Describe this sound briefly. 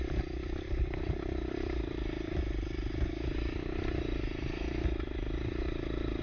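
Motorcycle engine running steadily while riding a rough dirt trail, with scattered clatter and knocks from the bike over the ground.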